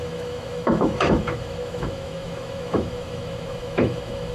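Hardwood board being flipped over and set back down on the CNC machine's spoil-board bed: a quick cluster of wooden knocks about a second in, then single knocks near three and four seconds in, over a steady hum.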